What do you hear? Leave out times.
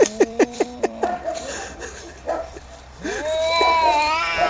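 Two cats, a black-and-white cat and an orange tabby, in a standoff and fight: long rising, wavering yowls.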